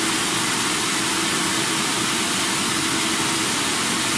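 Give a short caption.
Risense CF-370 rollover car wash machine running, its spinning brushes scrubbing a wet car: a steady rushing noise with a faint steady motor hum underneath.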